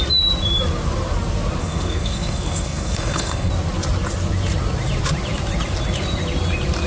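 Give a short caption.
Low hum of honeybees at an open hive.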